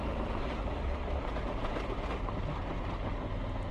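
Triumph Tiger 900 Rally Pro's three-cylinder engine pulling steadily up a steep, rocky climb in second gear, the rider slipping the clutch, with rattling from the bike going over loose stones.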